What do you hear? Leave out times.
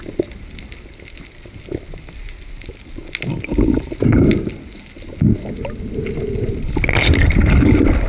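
Underwater sound heard through a diving camera's housing.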